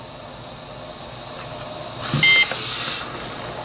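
Trilogy 100 ventilator giving a short beep as its detachable battery is pulled out, signalling that the battery is disconnected. The beep comes over about a second of hissing air that starts a little past halfway.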